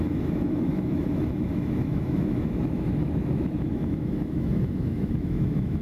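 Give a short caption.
Cabin noise of a Boeing 737-800 taxiing: its CFM56-7B turbofan engines at low taxi thrust and the rolling airframe make a steady low rumble and hum.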